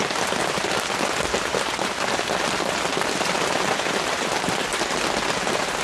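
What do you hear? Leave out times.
Steady rain falling, a dense patter of drops.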